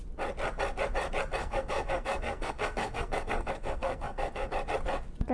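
An orange's rind scraped back and forth on a fine stainless-steel rasp zester, an even run of rasping strokes at about five a second, with a short break just after the start. Only the outer peel is being grated off for its scent, not the bitter white pith.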